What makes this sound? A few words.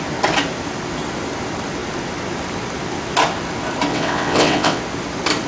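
aquarium bubbler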